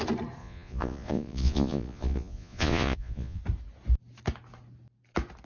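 A lever-handled double door being worked: handle clicks, then the door shut with a loud thud about two and a half seconds in, followed by scattered lighter knocks and clicks.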